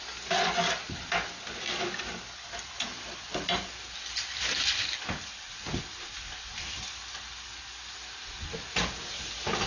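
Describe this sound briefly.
Low steady sizzle of spices frying in oil in a skillet, with scattered sharp clicks and scrapes of cooking utensils against the pans.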